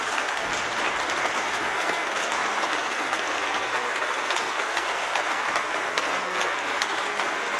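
Assembly members applauding steadily: the dense, even clatter of many hands clapping, holding at one level throughout.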